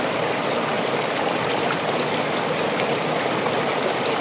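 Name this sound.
farm animals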